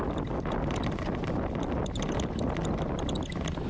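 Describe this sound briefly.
A Jeep driving on a rough off-road trail: a steady low rumble of engine and tyres, with many small clicks and knocks throughout, and wind on the microphone.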